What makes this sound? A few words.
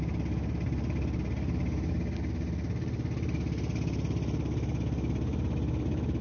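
engine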